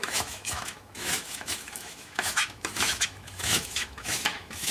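Kitchen knife rough-chopping an onion on a cutting board: an uneven series of sharp chops, about two or three a second.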